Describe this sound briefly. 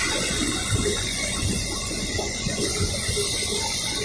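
Dragline excavator machinery running at a distance: a steady mechanical hum with a faint high whine.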